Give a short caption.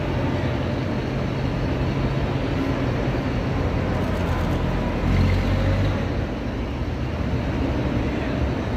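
Vintage cars driving past one after another in a slow procession, their engines making a steady low rumble over road and crowd noise.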